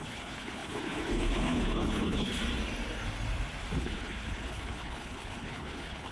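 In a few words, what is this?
vehicle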